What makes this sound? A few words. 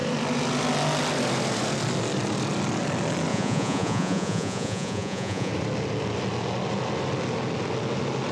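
race cars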